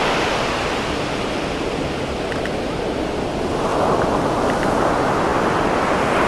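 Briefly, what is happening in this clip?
Surf on a sandy beach: waves breaking and washing up the sand as a continuous rush that swells and eases off several times.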